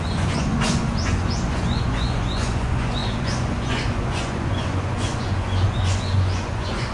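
Small birds chirping: many short high calls, several falling in pitch, scattered throughout, over a low steady hum.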